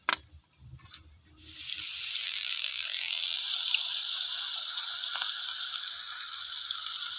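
A low rumble with a single sharp crack, then, from about one and a half seconds in, minced meat frying in oil in a hot pan: a steady, loud sizzle.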